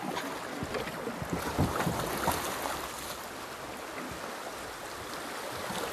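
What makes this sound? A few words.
river rapids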